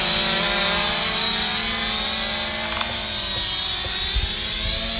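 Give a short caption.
Small drone's electric motors and propellers whining, heard through its onboard camera.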